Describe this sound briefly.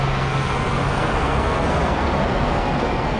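Steady road and traffic noise heard from a bicycle on a road passing through an underpass and out into the open.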